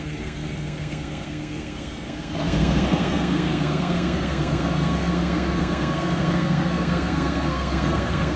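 Diesel engine of a Cometto girder transporter running steadily under load while it carries a bridge-girder launcher. A fainter steady hum gives way to the engine, much louder, about two and a half seconds in.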